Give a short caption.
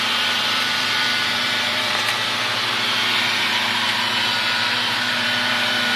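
Steady mechanical hum over a broad hiss, even and unchanging.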